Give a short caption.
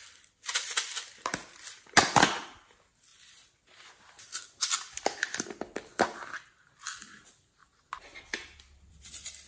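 Small plastic slime tubs being handled, tapped and opened, and their contents tipped into a glass dish.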